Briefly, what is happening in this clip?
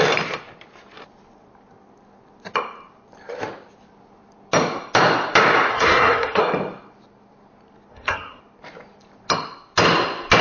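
Hammer tapping a metal punch to mark hole positions, in a few short groups of sharp taps, each with a brief ring.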